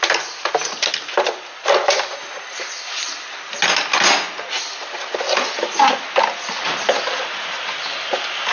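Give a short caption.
Plastic air filter housing being unclipped and worked loose by hand, with a run of sharp clicks, knocks and rattles.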